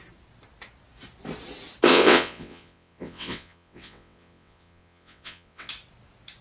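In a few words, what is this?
hand tools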